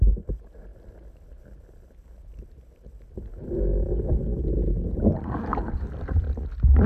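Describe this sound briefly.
Muffled water sloshing and knocking against a submerged action camera's waterproof housing, coming in bouts.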